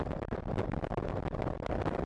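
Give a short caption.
Zongshen DC electric racing motorcycle pulling away.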